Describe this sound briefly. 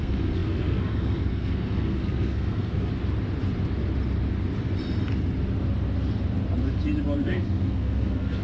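A steady low rumble of background noise that keeps an even level throughout.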